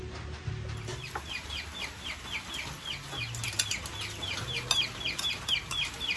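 A bird peeping in a quick, regular series of short, high, falling notes, about five a second, starting about one and a half seconds in, over a low rumble.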